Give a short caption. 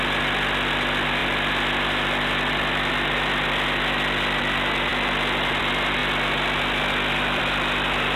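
Loud, steady hiss with a low electrical buzz: static on an analog FPV video link's audio channel.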